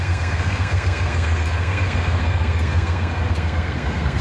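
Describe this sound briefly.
Norfolk Southern GE diesel freight locomotives rumbling past.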